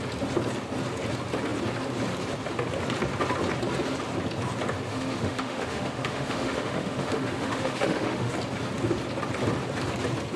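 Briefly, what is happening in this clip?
Dozens of prepared DC motors rattling and tapping against the cardboard of stacked boxes. Together they make a dense, steady mass of fine taps and rustles.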